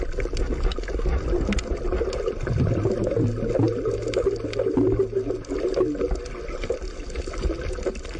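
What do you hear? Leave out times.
Muffled gurgling and sloshing water heard from a camera held just under the surface.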